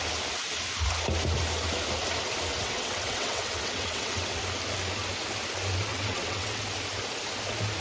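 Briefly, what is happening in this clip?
Water running steadily from a village spring spout onto stone.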